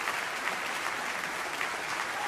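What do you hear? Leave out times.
Audience applauding steadily: dense, even clapping with no let-up.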